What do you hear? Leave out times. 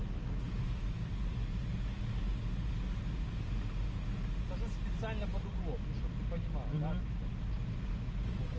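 Steady rush and low rumble of airflow around a glider's cockpit on the landing approach, unchanging in level.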